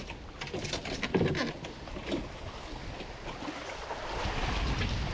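Shallow water sloshing and splashing as a small boat is pushed by hand through mangrove shallows, with many short splashes. From about two-thirds of the way in, wind buffets the microphone with a louder low rumble.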